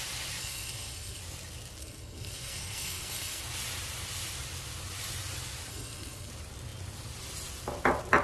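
Rava uttapam batter sizzling on a hot, oiled nonstick tawa as it is poured and spread with a steel ladle. A few sharp metal clinks of the ladle against the pan come about eight seconds in.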